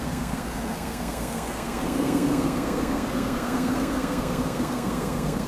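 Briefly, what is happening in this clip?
A dark, rumbling sound-design drone under the title cards.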